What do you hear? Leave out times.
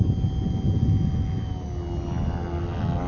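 500-size electric RC helicopter running.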